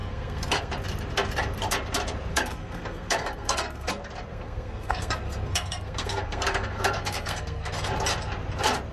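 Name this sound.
tow chain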